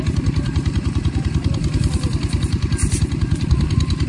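A small engine running steadily at idle, a rapid even chugging with a light clatter on top.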